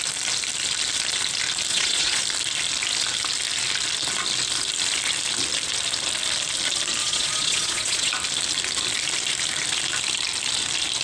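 Battered banana pieces deep-frying in hot oil in a wok: a steady sizzle full of fine crackles.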